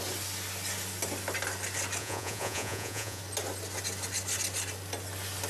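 Metal spatula stirring and scraping boiled potatoes in coriander chutney masala around a steel kadhai, with irregular scrapes and knocks against the pan over a light sizzle of frying in ghee. A steady low hum runs underneath.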